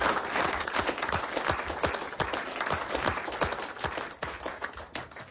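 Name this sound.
applause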